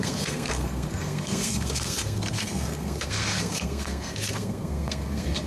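Paper rustling and crinkling as sheets or pages are handled, in a string of irregular soft crackles, over a faint low rumble.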